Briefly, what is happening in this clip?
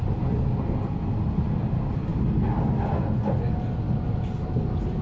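Kawasaki Heavy Industries C151 metro train running between stations, heard inside the carriage: a steady rumble of wheels on rail.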